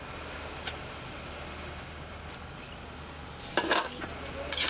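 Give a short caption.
Irregular clinks and knocks of bowls and metal chopsticks being handled and set down as noodles are served, over a steady low background hum.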